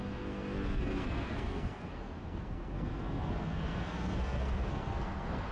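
A motor vehicle passing, with wind buffeting the microphone.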